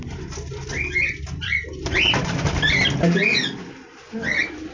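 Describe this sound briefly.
Cockatiels calling with many short chirps, broken by several loud bursts of wing-flapping as birds flutter against the cage wire.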